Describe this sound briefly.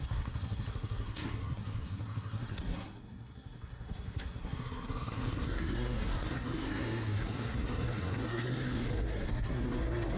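Kawasaki dirt bike's engine running as it is ridden, revving up and easing off several times.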